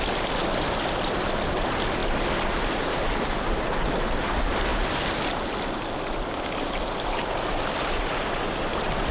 sea in springtime in Punta Secca (Santa Croce camerina, RG - Sicily, Italy) -April 2003
Punta Secca, Province of Ragusa, Italy